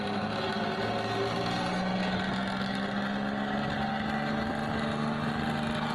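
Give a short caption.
Diesel exhaust roar of a Hino AK bus, heard from close behind it on the move.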